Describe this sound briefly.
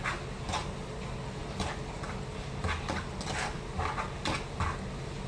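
A spoon clicking, tapping and scraping in a bowl of thick sate marinade as it is mixed, in short irregular bursts, over a steady low hum.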